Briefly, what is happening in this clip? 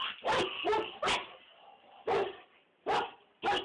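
Dogs barking and yipping in rough play between a pug and a Saint Bernard.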